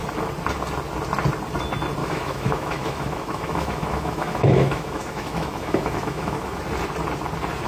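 Cooking sounds at the stove over a steaming pot: light clinks and taps of a utensil and pot lid, with one sharp knock about halfway through, the loudest sound.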